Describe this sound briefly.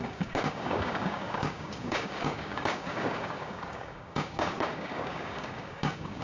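Xplode Purple Crossette 16-shot firework battery firing: a quick run of sharp pops, often in close pairs, each shot launching and its violet crossette stars splitting, with hissing between the pops.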